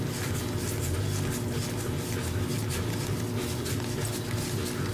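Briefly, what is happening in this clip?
A stack of glossy Topps Star Wars trading cards being flipped through by hand, cards sliding and ticking against each other in faint, scattered clicks over a steady low hum.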